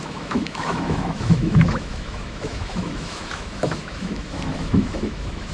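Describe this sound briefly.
Water sloshing and slapping against the hull of a small boat drifting on the sea, in uneven swells, with wind on the microphone and an occasional sharp knock.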